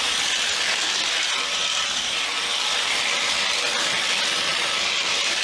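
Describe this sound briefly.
Steady hiss with a few faint clicks and taps of a small screwdriver and metal model-locomotive motor parts being handled and fitted together by hand.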